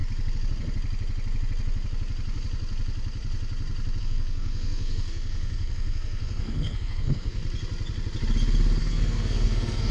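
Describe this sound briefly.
Honda ATV's single-cylinder four-stroke engine running under way over sand and gravel.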